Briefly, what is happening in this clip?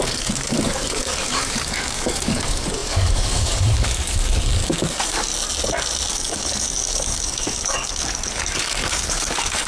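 Aluminium foil crinkling and rustling as it is peeled off a baking tray, in two loud stretches.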